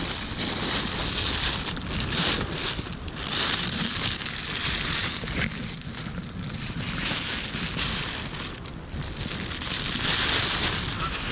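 Wind buffeting the microphone: a steady low rumble with a hiss above it that swells and fades.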